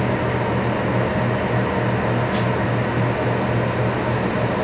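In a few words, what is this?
ambient noise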